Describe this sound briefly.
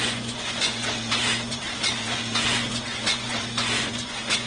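Bartelt pre-made pouch filler/sealer starting up and running at about a hundred bags a minute, with its mechanical drive, chain and clip conveyor making rapid rhythmic clicking and clacking. Under it runs a steady electric hum that breaks off briefly again and again, along with a thin high whine.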